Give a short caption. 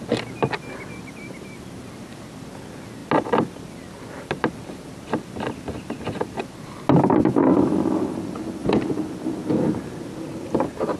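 A screwdriver backing screws out of the plastic drive-well plate of a pedal fishing kayak: a run of small clicks and ticks as the screws turn and are set down on the deck.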